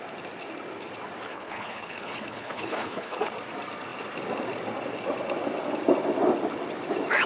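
Rolling thunder: a long rumble that grows louder with uneven swells over the second half, with a sharp noise just before the end.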